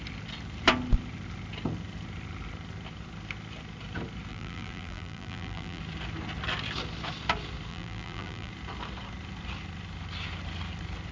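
Steady low hum and background noise of an early sound-film recording, with a few sharp clicks and knocks, the loudest about a second in.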